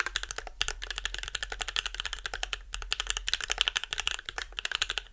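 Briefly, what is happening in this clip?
Fast, continuous two-handed typing on an LZ ergo custom mechanical keyboard with an aluminium plate in a sandwich mount, lubed Gateron Ink Box Pink linear switches and PBT keycaps: a dense run of keystrokes with a few brief pauses.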